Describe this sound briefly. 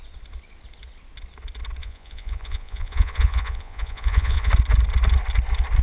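Wind buffeting and low rumble on a helmet-mounted camera while riding a bicycle down a dirt trail, with scattered knocks and rattles from the bike over the rough ground.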